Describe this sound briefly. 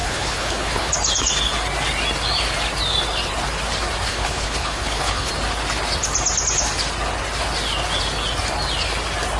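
Steady rain hiss with a bird calling over it.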